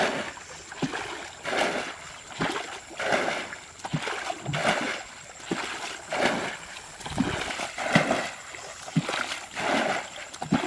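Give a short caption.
Muddy ditch water being bailed with a bucket.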